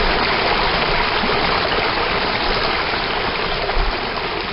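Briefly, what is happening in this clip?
Steady rushing of flowing stream water, growing gradually quieter.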